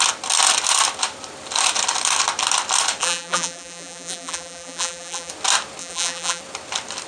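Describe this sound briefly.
A 3x3 Rubik's cube being turned very fast by hand: rapid, dense clicking and rattling of its plastic layers, coming in bursts.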